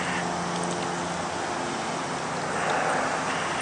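Steady outdoor street background with a faint, even engine hum from distant traffic.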